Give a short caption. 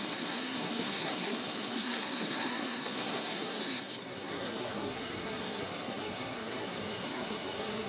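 Metal lathe running steadily while the tool cuts an old bearing bush, thought to be cast iron, with a high cutting hiss over the machine's hum.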